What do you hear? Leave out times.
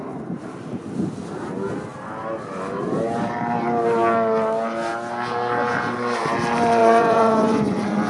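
Engine and propeller of an Extreme Flight 104-inch Extra 300 V2 radio-controlled aerobatic model plane in flight, rising and falling in pitch and loudness several times as it flies manoeuvres overhead.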